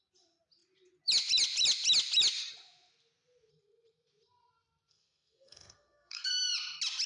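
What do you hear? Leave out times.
Rose-ringed parakeet giving two bursts of rapid, high-pitched repeated calls.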